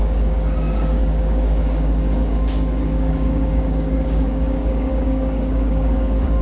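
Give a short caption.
ZiU-682V-012 trolleybus running along the route, heard from inside the cabin.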